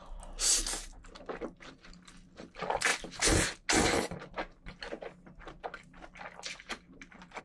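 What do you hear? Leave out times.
Close-miked eating of cold naengmyeon noodles and pork ribs: chewing throughout.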